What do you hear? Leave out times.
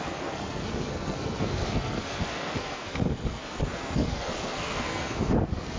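Strong wind buffeting the camcorder microphone in uneven gusts, over the wash of waves on a shore.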